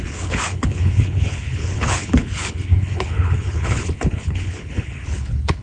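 Dough for qutab being kneaded by hand on a wooden board: dull, uneven low thudding from pressing and folding, with a few sharp little clicks.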